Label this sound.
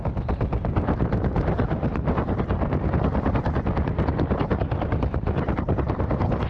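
fabric flapping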